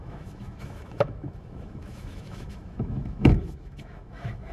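Wrench tightening and torquing the steering wheel's centre nut while the wheel is held against it: low handling noise with two sharp clicks, one about a second in and a louder one about three and a half seconds in.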